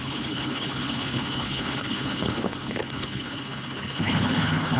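CNC gantry mill humming steadily right after finishing its cut, with a few sharp clicks near the middle. About four seconds in, the axis motors start moving the gantry head off the part: the hum gets louder and a whine rises in pitch.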